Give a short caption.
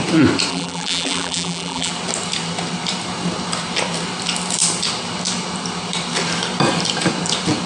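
Close-up eating sounds of a man chewing and biting fried fish and rice eaten by hand: irregular short smacks and clicks, some sharper and louder, over a low steady hum.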